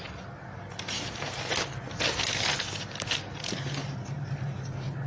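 Paper rustling and crackling as a page of a spiral-bound notebook is turned over, with several sharp crackles near the middle, over a low steady hum.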